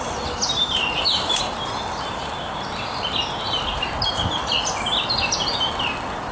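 Small songbirds singing, a busy run of short chirping notes over a steady, even background noise.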